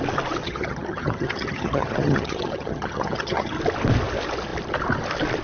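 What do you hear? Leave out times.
Kayak gliding on calm lake water: irregular paddle splashes and drips over the steady wash of water along the hull.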